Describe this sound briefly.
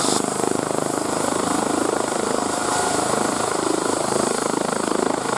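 Eurocopter EC135 rescue helicopter running on the pad, its turbines and rotor giving a steady loud noise.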